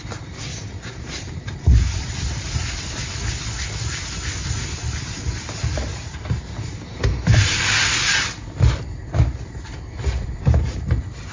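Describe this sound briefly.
Soft rubbing and rustling as the shaped bun dough balls are handled and covered on the work surface.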